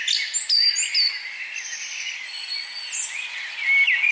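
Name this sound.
bird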